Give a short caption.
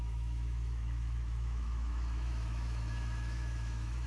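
Supercharged LSA V8 in a 1950 Chevrolet Deluxe idling steadily at about 870 rpm, just after a fuel pressure fix.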